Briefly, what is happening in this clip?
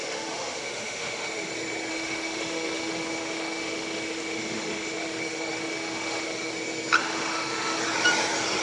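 Shop vacuum running steadily, with a few brief knocks.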